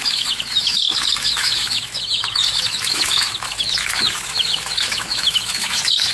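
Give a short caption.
A brood of week-old chicken chicks peeping continuously, many short high chirps overlapping.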